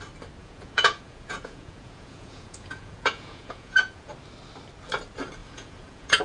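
Irregular light clicks and knocks of plastic and metal parts being handled and fitted by hand in a car's engine bay, the loudest about half a second in and near the end.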